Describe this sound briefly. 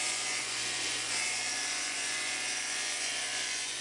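Table saw running and ripping solid wood boards lengthwise, a steady loud cutting noise over the motor's hum.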